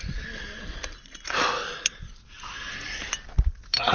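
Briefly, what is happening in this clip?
A climber's hard, irregular breathing and gasps as he works up a sandstone chimney, mixed with scraping against the rock and the clinking of carabiners and cams on his rack.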